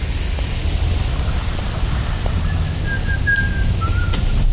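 Steady rainy outdoor ambience with a low rumble, and a brief high whistled call of two short notes about two and a half to four seconds in, with a couple of sharp clicks alongside.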